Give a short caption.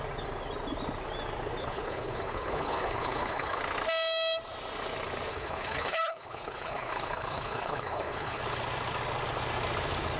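A pair of Class 20 diesel locomotives, each with an English Electric 8SVT engine, run under power hauling a train as they draw closer, with a steady, throbbing engine beat that grows louder.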